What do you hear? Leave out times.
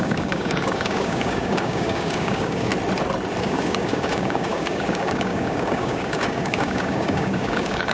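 Peugeot car driving along a rough, wet dirt track, heard from inside the cabin: steady engine and tyre noise with many small knocks and rattles as it bumps over the uneven surface.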